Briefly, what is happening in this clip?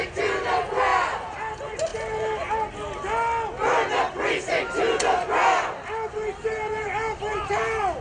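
A marching crowd of protesters chanting and shouting slogans together, many voices in repeated rhythmic phrases.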